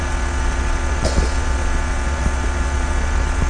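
Steady electrical mains hum from the PA sound system, with a few faint soft ticks over it.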